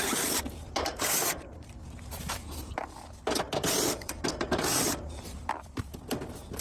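Cordless drill/driver backing out the sheet-metal screws on an outdoor air-conditioner condenser's service panel, running in several short bursts with metal scraping and rattling, over a steady low hum.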